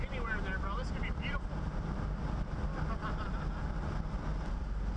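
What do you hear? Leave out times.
Steady engine and road noise inside the cab of the Dominator 4 storm-chasing vehicle as it drives at speed.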